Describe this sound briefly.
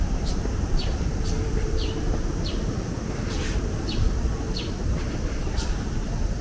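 Small birds chirping.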